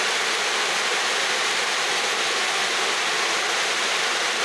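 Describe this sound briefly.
Tannery Falls, a tall cascading waterfall on Ross Brook: a steady rush of water pouring and splashing over rock, growing slightly louder in small steps a few times.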